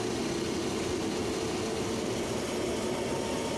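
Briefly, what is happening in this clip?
Steady rushing whine of an A-10's twin General Electric TF34 turbofan engines running on the ground.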